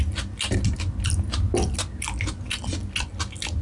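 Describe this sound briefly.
Close-miked chewing of a mouthful of rice, dal and vegetable curry, with a steady run of quick, wet mouth clicks and lip smacks.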